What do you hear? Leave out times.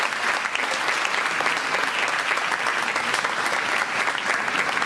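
An audience applauding steadily.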